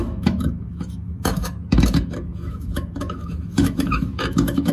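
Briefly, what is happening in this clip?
Irregular metal clicks and scraping, with a few louder knocks, as a stainless steel sink drain strainer is turned clockwise with the metal handle of a kitchen sieve wedged in its cross-piece, tightening the drain fitting.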